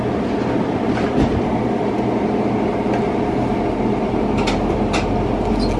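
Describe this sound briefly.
A steady hum of several even tones, with a few light clicks and knocks of small parts being handled on a tabletop.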